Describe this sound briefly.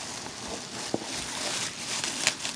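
Plastic packing wrap crinkling and rustling as hands dig through it in a cardboard box, with many small sharp crackles.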